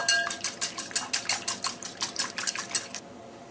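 A fork beating eggs in a bowl: quick, even clinks of metal against the bowl, about six or seven a second, stopping about three seconds in.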